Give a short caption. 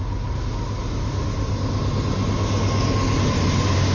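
Diesel freight locomotives running hammered down as the train closes in and the lead unit, a GE C40-9W with a 16-cylinder engine, passes close by: a deep engine rumble growing steadily louder.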